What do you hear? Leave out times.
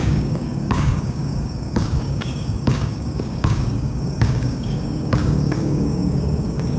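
A basketball dribbled on an outdoor hard court.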